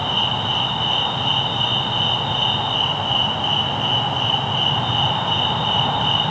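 Night insects chirping in a steady, pulsing chorus, about two pulses a second, over a low background hiss.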